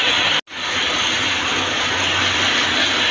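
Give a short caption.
Cord braiding machines running with a steady mechanical clatter.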